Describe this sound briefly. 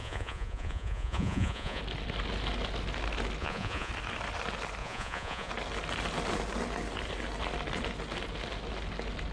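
Ride noise from a moving bike: a steady crackling rattle with fine clicks throughout and a low hum underneath.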